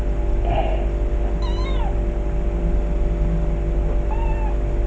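Small kitten mewing: a few short, high, arching mews, the last one near the end fainter, over a steady low background hum.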